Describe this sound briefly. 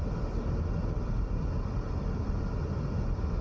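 Car driving along the road: engine and tyre noise make a steady low rumble that barely changes in level.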